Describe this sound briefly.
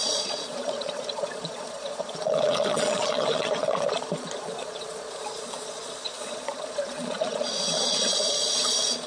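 Scuba diver's regulator breathing heard underwater.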